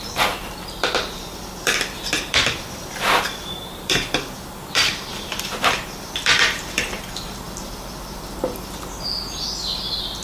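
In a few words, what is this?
cutlery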